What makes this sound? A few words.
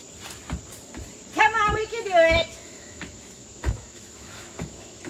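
exercise thuds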